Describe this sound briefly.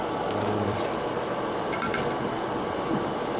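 Steady fan noise, with a few faint light clicks of small parts being handled.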